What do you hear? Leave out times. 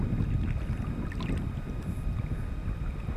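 Steady low wind rumble on a body-worn camera's microphone, out on open river water in a small kayak.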